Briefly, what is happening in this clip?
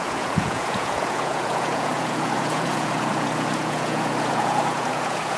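Shallow, fast trout river running over riffles: a steady rush of moving water, with a few faint clicks.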